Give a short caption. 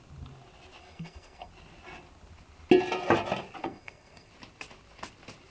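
Flour being sifted by hand through a round sieve over a metal tray.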